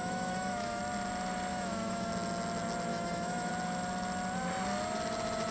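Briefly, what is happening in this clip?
Tarot 250 racing quadcopter's brushless motors and propellers whining steadily, heard from its onboard camera.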